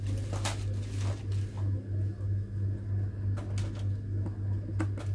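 A low, steady hum that pulses evenly in loudness, with faint rustles and light clicks of hands handling crochet yarn and a hook.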